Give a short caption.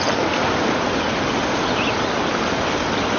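Steady rush of a flowing river.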